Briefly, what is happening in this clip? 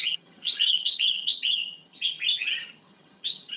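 Female red-whiskered bulbul calling in quick runs of short, bright chirps.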